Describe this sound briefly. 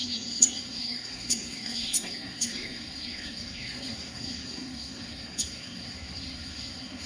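Backyard songbirds calling at the feeders in short, falling chirps over a steady high insect trill, with occasional sharp ticks.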